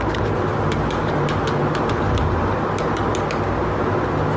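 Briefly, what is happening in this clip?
Hard plastic toy stove being picked up and handled.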